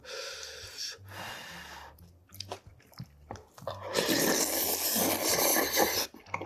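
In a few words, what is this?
eating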